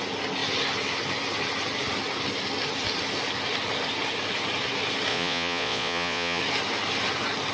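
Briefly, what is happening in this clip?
Minced pork and red curry paste sizzling in a hot nonstick pan as they are stirred with a silicone spatula.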